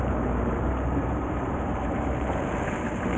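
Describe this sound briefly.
Fishing boat's engine idling steadily under a haze of sea-water and wind noise, with a few faint clicks.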